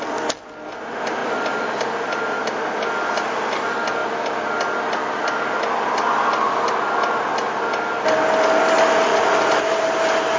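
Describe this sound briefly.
Road-cleaning vehicles running steadily, with a constant high whine over the engine.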